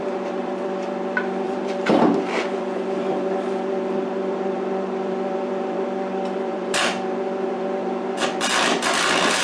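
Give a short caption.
Stick (arc) welding a square steel post to a steel plate.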